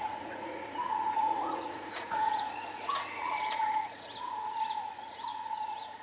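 Several birds calling at once. One mid-pitched note repeats steadily, a little faster than once a second, over sharp high chirps and one brief high whistle about a second in.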